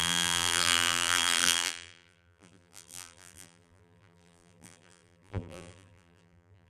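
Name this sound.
drill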